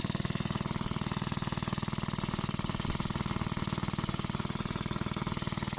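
Single-cylinder Briggs & Stratton WMB washing-machine engine running steadily, driving an old piston air pump that is filling a flat tire through an air hose; a fast, even chugging beat.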